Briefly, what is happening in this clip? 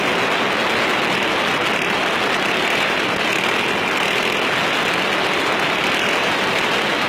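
Motorized drift trike's small engine running, loud and steady throughout.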